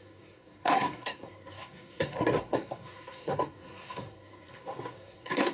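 Knife cutting raw potatoes on a wooden cutting board, with irregular knocks of the blade on the board, the loudest about half a second in. Near the end, cut pieces are dropped into a plastic bowl.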